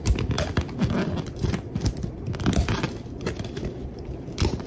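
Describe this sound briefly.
Handling noise as dried pampas grass is worked into a clear plastic bubble balloon: rustling and crinkling with irregular sharp taps and clicks.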